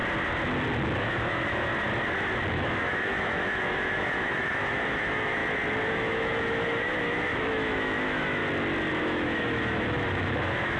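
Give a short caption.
Dirt late model sportsman race car's engine heard from inside the cockpit, very loud.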